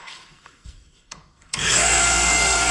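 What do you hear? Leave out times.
Metal clinks and a few sharp clanks of hand tools on the tractor's bolts.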